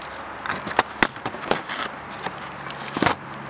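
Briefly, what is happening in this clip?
A person crawling under a chain-link gate across gravel, dry leaves and railroad ties: crunching and scraping with several sharp knocks.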